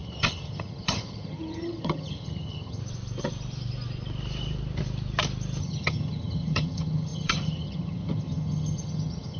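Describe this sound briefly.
A blade chopping sugarcane stalks: about a dozen sharp, single chops at an uneven pace.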